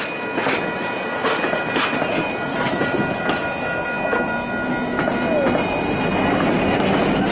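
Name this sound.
passenger train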